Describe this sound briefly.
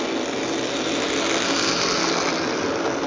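00 gauge model of a British first-generation diesel locomotive running, giving a steady diesel engine drone.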